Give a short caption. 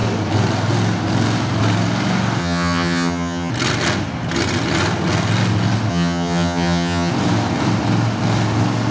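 Engine of an old GMC-bodied mega truck on tractor tyres running steadily as it crawls through mud.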